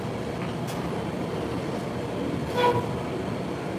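Steady low background hum of room noise, with one brief, faint pitched tone about three seconds in.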